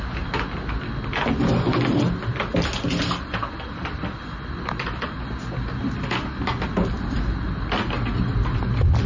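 Scattered light knocks and clicks over a steady low rumble, busiest with some rustling a second or two in, and one heavier thump near the end.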